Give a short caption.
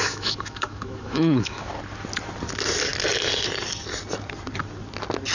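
Cooked crab legs being bitten and chewed: shell crunching, with a few sharp cracks as the shell breaks, while the juice is sucked out.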